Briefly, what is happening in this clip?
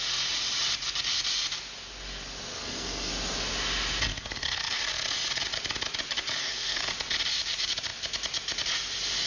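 Air carbon arc gouging: the arc and the compressed-air jet make a loud, continuous crackling hiss as welded-on metal is blown off a steel bolt, over a low hum from the welder.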